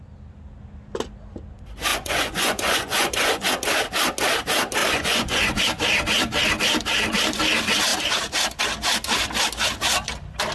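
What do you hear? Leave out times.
Hand saw strokes in a hardwood axe-handle blank.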